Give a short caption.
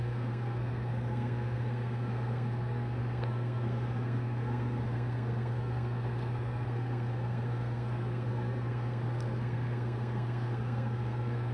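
A steady low hum with a faint hiss over it, unchanging throughout, with a few faint clicks now and then.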